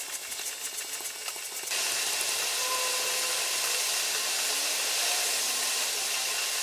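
Pyrography pen nib scratching across pine wood in rapid short strokes, as fine quick ticks. About one and a half seconds in, a louder steady hiss sets in and carries on.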